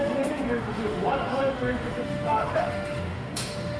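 Voices talking in a large hall, then one sharp crack of a steel longsword strike near the end, with a brief ring after it.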